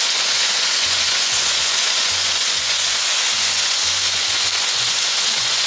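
Pieces of marinated al pastor pork frying in a hot pan on a stovetop: a steady sizzling hiss as the meat finishes searing.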